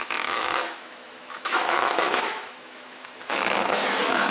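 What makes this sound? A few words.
rubber mat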